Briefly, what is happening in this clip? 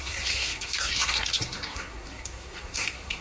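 Whole milk pouring from a plastic jug into a stainless steel frying pan, faint and splashy with drips.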